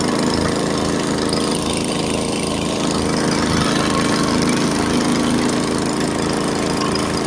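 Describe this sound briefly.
Honda HS80 snowblower's engine running steadily while it clears snow, with an even, regular beat.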